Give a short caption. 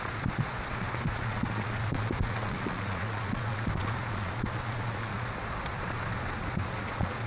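Raindrops hitting an external microphone, heard as irregular sharp clicks over a steady hiss of rain. A low hum comes and goes beneath them.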